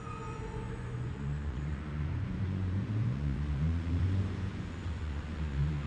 urban initiatives, urban design, landscape architecture, peculiar places
Carlton North VIC, Australia, 19 August 2010